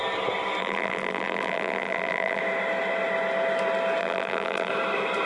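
Lionel Legacy L&N FA-1 model diesel locomotive running with its passenger train on O-gauge track: the onboard diesel-engine sound and the motors and wheels make a steady hum, with a few faint clicks, swelling slightly near the end.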